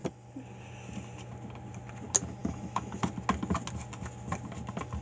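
Irregular light taps and clicks of slime-making supplies being handled and set down on a tabletop, over a steady low hum.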